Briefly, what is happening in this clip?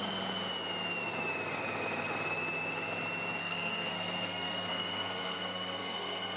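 Electric food processor motor running as it shreds cabbage, a steady high whine over a low hum.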